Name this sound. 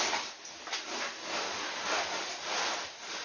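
clothing rustle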